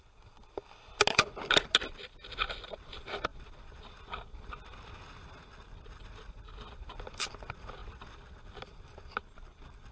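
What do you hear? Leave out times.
Scrapes, clicks and cracks of a blue crab being broken and cut in half for bait on a pier rail, over a steady low rumble.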